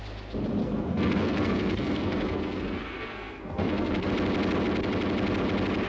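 Sustained machine-gun fire in two long bursts, the first starting about half a second in and the second just under four seconds in, over a steady low rumble.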